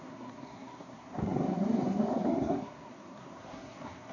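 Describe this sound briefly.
Domestic cat purring very loudly in waves.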